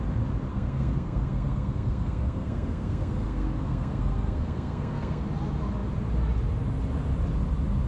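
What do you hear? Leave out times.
Steady low rumble of road traffic heard from beneath a road bridge.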